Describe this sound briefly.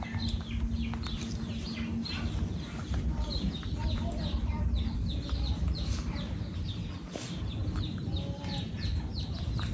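Chickens clucking, with many short high chirps, over a low steady hum. Faint scratching and rustling of a macaque's fingers working through a person's hair as it grooms him.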